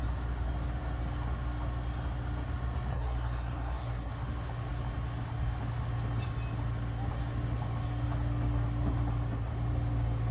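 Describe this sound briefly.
Cat crawler dozer's diesel engine running with a steady low drone as the dozer pushes dirt with its blade.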